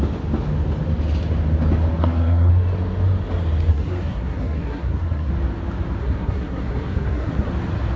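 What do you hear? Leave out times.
Steady rumble of busy city road traffic, mixed with the running of an Athens Metro Line 1 electric train on the tracks below.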